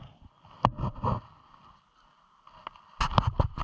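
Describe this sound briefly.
Churning river water below a dam, a steady rushing hiss, broken by a few sharp knocks and rustles of handling close by.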